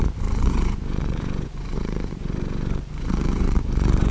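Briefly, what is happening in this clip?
Domestic cat purring.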